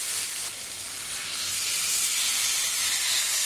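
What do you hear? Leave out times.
Finger-millet (ragi) dosa batter sizzling steadily on a hot cast-iron tawa as more batter is poured over it.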